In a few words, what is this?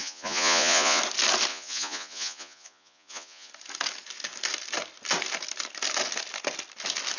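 packing material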